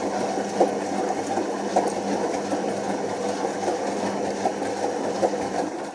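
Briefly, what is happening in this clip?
Hoover Optima OPH714D washing machine tumbling during the final rinse: the drum motor hums steadily as water and laundry slosh inside the turning drum.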